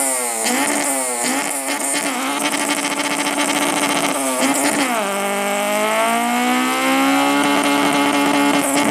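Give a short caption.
Car engine revved in a run of quick rises and falls.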